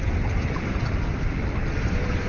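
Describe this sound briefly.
Shallow rocky stream running over small cascades: a steady, even rush of water. A few faint bird chirps come through it now and then.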